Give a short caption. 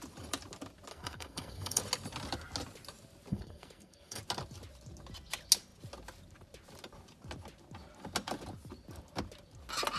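Plastic centre-console trim pieces being handled and pressed back into place around the gear selector, making irregular light clicks and knocks.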